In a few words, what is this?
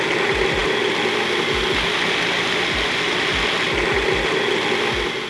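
food processor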